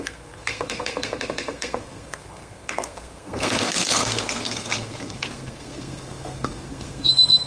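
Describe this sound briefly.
Button presses on a Moulinex Cuisine Companion's control panel: scattered clicks.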